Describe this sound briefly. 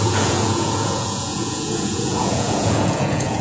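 A steady, loud rushing noise that starts suddenly.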